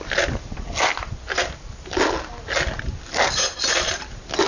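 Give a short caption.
Homemade shakers (tins, jars and plastic tubs filled with nails, screws, pebbles, rice and other small dry bits) rattling in rhythm.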